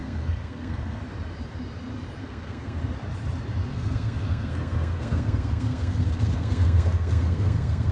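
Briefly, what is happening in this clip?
Double-stack intermodal well cars rolling past.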